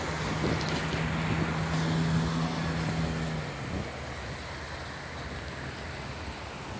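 Freight train of tank cars rolling slowly along the track, a steady rumble, with a steady low drone over it that stops about three seconds in.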